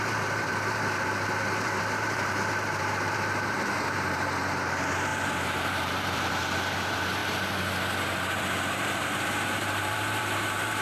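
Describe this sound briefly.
Wheat thresher driven by a New Holland Dabung tractor, running steadily at working speed while threshing: a constant engine hum under a steady high whine from the thresher's drum and blower.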